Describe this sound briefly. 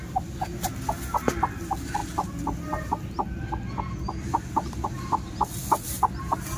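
Domestic hen clucking.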